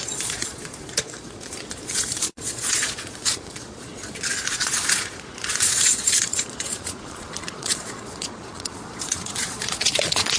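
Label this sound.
keys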